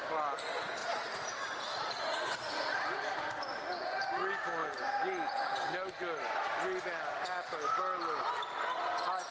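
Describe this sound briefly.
A basketball being dribbled on a hardwood gym floor during a game, with the voices of players and onlookers carrying through the echoing hall.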